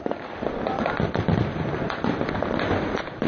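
Many fireworks and firecrackers going off together: a dense, continuous crackle with frequent sharp bangs scattered through it, building up over the first second.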